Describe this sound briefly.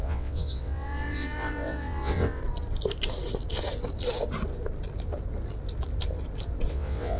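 Close-miked mouth sounds of a person eating fried flat rice noodles (kwetiau goreng).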